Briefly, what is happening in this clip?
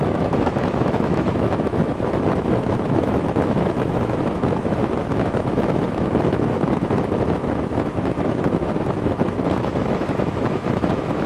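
Steady rush of wind over the microphone mixed with the drone of a paramotor engine in flight.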